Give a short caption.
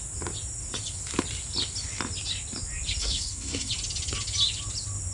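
Birds chirping, many short high calls one after another, over a steady high-pitched drone of insects.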